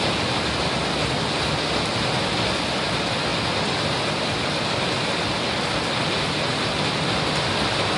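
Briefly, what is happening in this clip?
Heavy monsoon rain pouring steadily onto flooded paving and a pool, an unbroken hiss of falling water.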